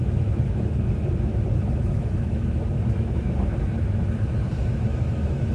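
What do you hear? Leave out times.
Hyundai 220 excavator's diesel engine running steadily at an even speed, a constant low rumble as heard from the machine's cab.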